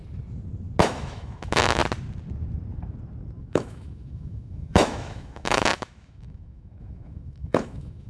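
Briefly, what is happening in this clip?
A three-minute consumer firework cake firing shot after shot.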